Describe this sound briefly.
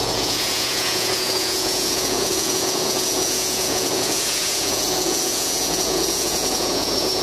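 Steady machinery roar with a constant high whine, holding even throughout.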